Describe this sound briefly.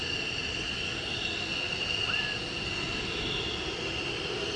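F-16 fighter jet engine running loud.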